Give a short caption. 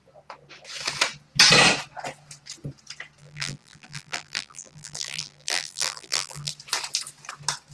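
Cardboard box and hockey card packs handled and opened: an irregular run of short, sharp crackles, rips and clicks as the box is torn open and packs are pulled out and set down on a glass counter.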